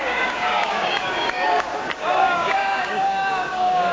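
Several voices calling and shouting over one another during a basketball game on an outdoor court, with a few short sharp knocks in the first half.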